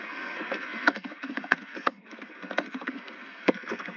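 Computer keyboard keys clicking at an irregular typing pace, a few strokes much louder than the rest, over a steady background hiss.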